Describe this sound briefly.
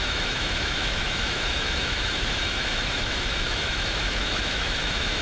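Shallow mountain-river rapids rushing steadily over stones, an even wash of water noise.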